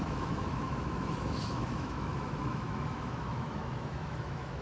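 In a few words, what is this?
car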